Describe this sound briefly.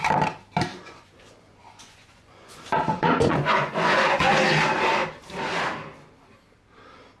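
Wooden boards being handled on a workbench: a few short knocks and clicks.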